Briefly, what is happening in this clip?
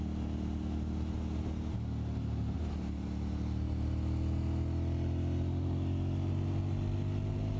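Ducati Monster M600's air-cooled L-twin engine running on the road, its pitch climbing as it accelerates and falling as the throttle comes off or it changes gear.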